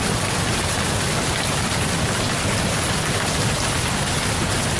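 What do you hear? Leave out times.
Steady rain, a dense even hiss with scattered ticks of single drops.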